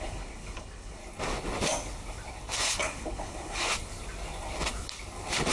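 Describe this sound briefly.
Mini lathe's three-jaw chuck turned by hand in short strokes, working a thin tool from the tailstock drill chuck into an aluminium part.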